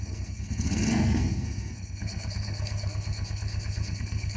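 Honda Transalp V-twin engine running on a freshly fitted secondhand carburetor. The throttle is blipped once about a second in, and the engine then settles back to a steady, even idle without spitting.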